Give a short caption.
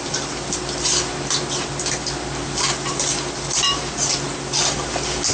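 Eating sounds: chopsticks clicking and tapping against plates and foil.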